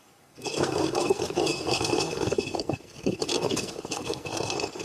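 Epoxy resin and hardener being stirred in a glass jar, a mixing stick scraping and rattling fast and unevenly against the glass. It starts about half a second in.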